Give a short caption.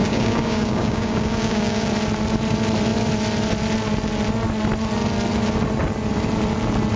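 DJI Phantom 2 quadcopter's electric motors and propellers buzzing steadily while it descends to land in strong wind, the pitch wavering slightly as the motors keep adjusting, with wind noise on the microphone.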